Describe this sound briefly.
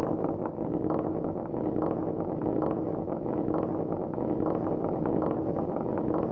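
Marbles rolling down a spiral marble-run track.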